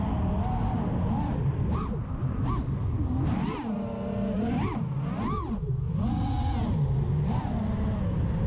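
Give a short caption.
Brushless motors of a 5-inch FPV racing quadcopter (RCX RS2206 2400kv, tri-blade props) whining, the pitch swooping quickly up and down with the throttle, over wind noise on the onboard camera's microphone.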